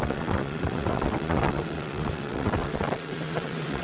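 Motorboat engine running steadily under way, a low hum under water splashing along the hull and wind buffeting the microphone.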